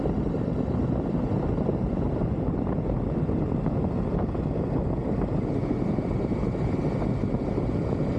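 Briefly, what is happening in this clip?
Triumph Tiger motorcycle running at a steady road pace, its engine note rising and falling a little, under a heavy rush of wind and road noise.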